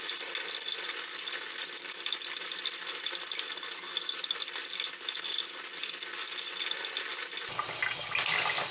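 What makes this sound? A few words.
water tap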